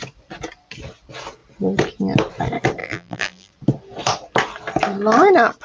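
Cardstock being handled and folded by hand on a cutting mat: a run of sharp paper taps, flicks and rustles as the card's edges are lined up for the fold. A voice speaks briefly near the end.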